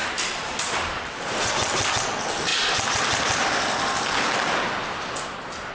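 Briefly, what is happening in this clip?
Airsoft guns firing rapid full-auto bursts of sharp clicks, several bursts with pauses between them.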